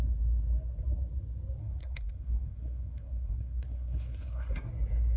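Steady low background rumble with a few faint clicks, the rumble swelling near the end.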